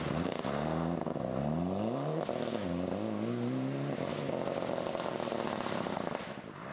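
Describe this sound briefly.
Rally cars driven flat out on a special stage, one after another. Their engines rev hard, the pitch climbing through each gear and dropping back at each shift or lift.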